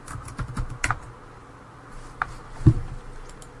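Irregular clicks of computer keys and a mouse as times are entered in a web form, with one heavier thump just before three seconds in.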